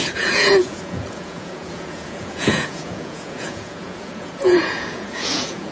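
A woman crying: a string of breathy sobs a second or two apart, some carrying a brief voiced cry.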